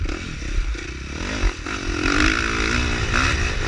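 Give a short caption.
A 450cc four-stroke motocross bike's engine being ridden, its revs climbing and falling again and again with throttle and gear changes, over a heavy low rumble.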